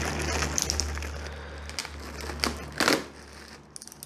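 Plastic wrapping on new bongo drums crinkling as it is cut and peeled off with a knife, with a louder rustle about three seconds in.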